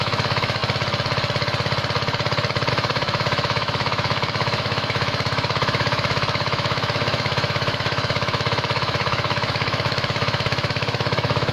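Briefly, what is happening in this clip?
Small petrol engine of a high-pressure washer, converted to run on LPG from a 3 kg gas cylinder, being started.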